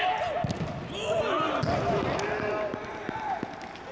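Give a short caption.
Footballers shouting calls to one another on the pitch.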